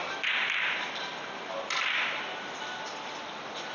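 Carom billiard balls clicking on neighbouring tables in a large, echoing hall: several sharp knocks, one right at the start, two about half a second apart just after, and one about two seconds in.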